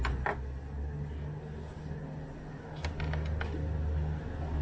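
Light clicks and knocks of a small plastic housing and a screwdriver being set down on a table: two sharp clicks about half a second in and a quick cluster of lighter ones about three seconds in, over a steady low rumble.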